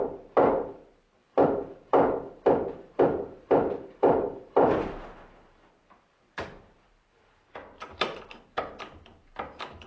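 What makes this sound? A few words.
hammer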